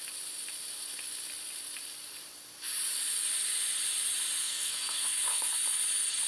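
Butane hissing steadily as a can's nozzle is pushed down into the fill valve of a Weller WLBU75 butane soldering iron, refilling its gas tank. The hiss gets louder a little past halfway.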